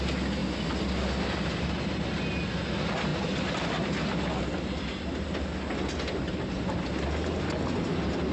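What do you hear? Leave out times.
Off-road recovery rig's engine running at crawling speed over a rough rock trail, with frequent rattles and clanks from its hanging chains and body.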